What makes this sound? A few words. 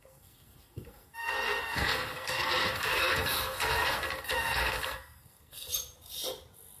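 RC car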